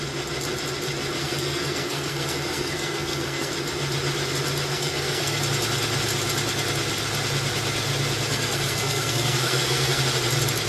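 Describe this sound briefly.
Lionel O-scale GE U33C model locomotive running under power with both motors turning.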